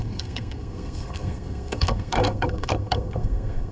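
Fishing tackle being handled: light rustling, then a cluster of short, sharp clicks and taps in the second half, over a faint steady low hum.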